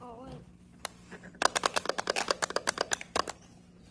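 Plastic snack packaging crackling as it is handled, in a quick run of sharp crinkles lasting about two seconds in the middle.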